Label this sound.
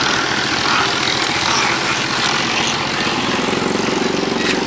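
vehicle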